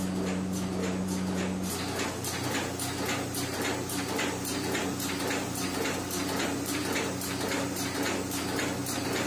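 Automatic agarbatti (incense-stick) making machine running: a steady motor hum with a regular clacking about three times a second as the machine works through its stick-forming cycle. The hum changes pitch about one and a half seconds in.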